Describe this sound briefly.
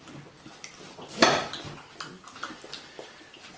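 A dog licking and chewing soft cake and whipped cream off a china plate, with a wet, smacking patter of small sounds. Now and then the plate knocks sharply on the glass tabletop.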